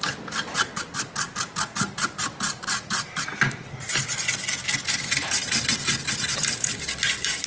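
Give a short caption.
Toothbrush bristles scrubbing a graphics card's circuit board.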